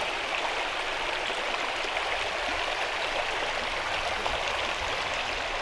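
Small creek running over a shallow rocky riffle: a steady wash of moving water.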